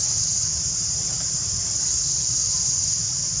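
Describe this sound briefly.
A steady, high-pitched chorus of insects, unbroken throughout, with a low rumble underneath.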